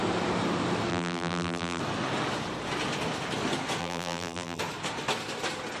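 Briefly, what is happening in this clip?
Heavy diesel hi-rail truck towing an empty flatbed trailer goes by.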